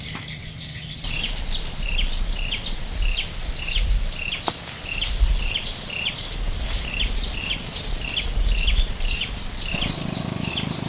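A bird chirping over and over, about two short calls a second, over a low rumble that eases off near the end.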